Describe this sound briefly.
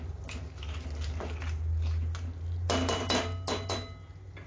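Steel spoon stirring crab pieces in thick masala in a stainless steel kadai, scraping and clinking against the pan.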